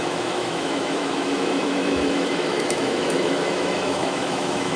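CRV carpet cleaning machine running steadily as it is pushed over matted carpet, its brush pulling up dog hair, a steady motor hum under the brushing noise. A few light ticks about three seconds in.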